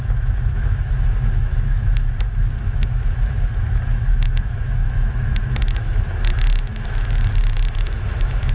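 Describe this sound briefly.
Audi car driving on a snow-packed track, heard from a camera mounted outside on the body: a steady low rumble of engine, tyres and wind buffeting the microphone, with a few faint ticks.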